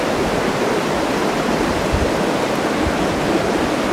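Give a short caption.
Steady, even rushing outdoor ambience, a constant hiss of moving air or water with no calls or distinct events.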